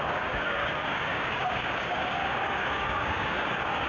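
Heavy rain pouring down in a storm, a steady hiss of the downpour.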